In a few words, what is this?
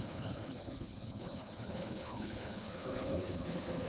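insects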